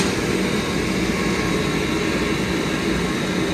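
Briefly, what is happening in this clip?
Steady mechanical drone as a Bowers BEC-3000 welding positioner's table is driven round and power-tilted from its pendant control.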